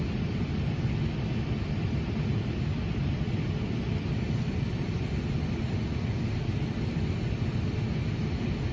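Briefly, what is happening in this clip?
Steady cabin noise of a Boeing 787-8 airliner in descent: a low, even rumble of airflow and engines with a thin hiss above it.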